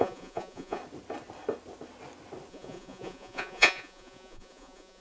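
A knife sawing through the crusty top of a panettone while a metal fork holds it: a quick run of short scratchy strokes, then slower ones, with one sharper click of metal a little after three and a half seconds in.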